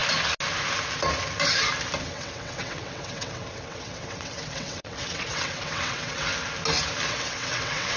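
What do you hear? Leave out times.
Baby spinach sizzling in hot oil in a wok as a metal spatula stirs and tosses it, with a few sharp clanks of the spatula against the wok.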